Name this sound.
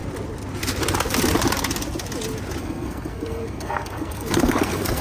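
pigeon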